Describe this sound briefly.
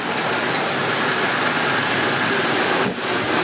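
Rubber-tyred Paris Métro Line 1 train approaching and passing close by on the adjacent track.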